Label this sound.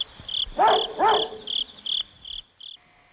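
cricket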